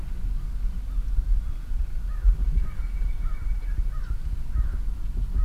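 A bird calling in a quick series of short calls, about three a second, starting about two seconds in, over a steady low rumble that is the loudest sound throughout.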